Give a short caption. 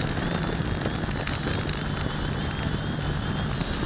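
X550AIOP quadcopter's electric motors and propellers buzzing, heard through a camera carried on the craft, with a thin high motor whine above and a rushing noise beneath.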